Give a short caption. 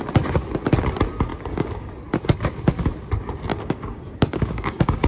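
Fireworks going off in quick succession, loud bangs and crackling overlapping without a break.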